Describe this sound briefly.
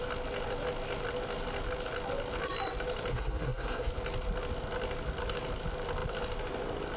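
Prestige induction cooktop running under a steel pan of water: a steady electrical hum with the cooling fan's hiss, while the water heats toward a boil with faint ticking. The hum shows the coil is powered again after a burst capacitor was replaced.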